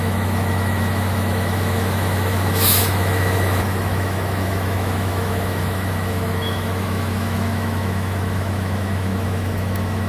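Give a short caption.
Steady low rumble of heavy engines running.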